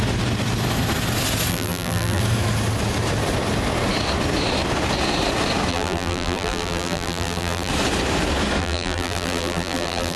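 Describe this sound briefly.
Freight cars rolling past close by: a steady rumble of steel wheels on rail with rhythmic clickety-clack over the rail joints.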